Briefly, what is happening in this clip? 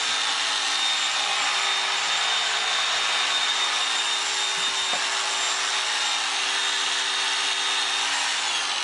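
Electric sheep-shearing clippers with a wide comb, switched on and running at a steady high whine with a rough hiss over it as they cut through the fleece.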